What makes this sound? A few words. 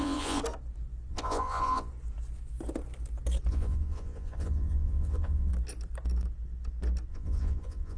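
sewing machine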